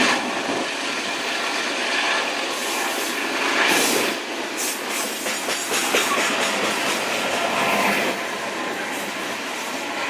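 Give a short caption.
Union Pacific loaded coal train passing close by.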